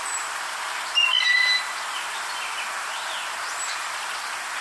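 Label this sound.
blue jay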